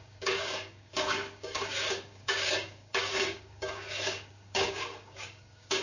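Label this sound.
pot stirring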